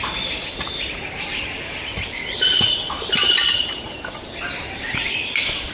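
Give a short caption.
Steady high drone of insects with scattered bird chirps.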